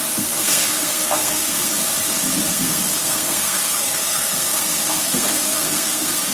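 Kitchen tap running hot water steadily into the sink, an even hiss. A couple of faint clicks about half a second in as the electric stove's burner knobs are turned.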